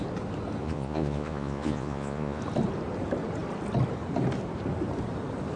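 Small waves lapping against a kayak's hull, with scattered soft knocks, over light wind noise on the microphone.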